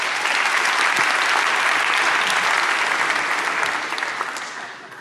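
Audience applauding in a large hall, starting abruptly, holding steady for about four seconds and then dying away.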